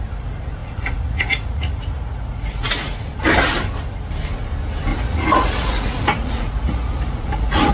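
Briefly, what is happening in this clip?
Irregular clicks and knocks of wooden table parts being handled and fitted together: a wooden rail with threaded metal rods set against turned wooden legs.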